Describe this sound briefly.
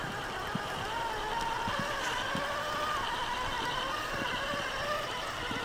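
RC crawler truck's sensored brushless electric motor and drivetrain whining as it crawls through mud, the whine rising and falling in pitch with the throttle.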